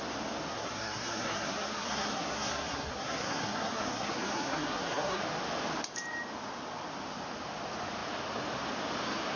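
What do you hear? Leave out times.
Steady rumbling railway-station background noise.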